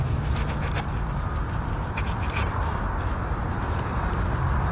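Knife and fork cutting through fried eggy bread on a plate: short scrapes and clicks coming in quick little runs.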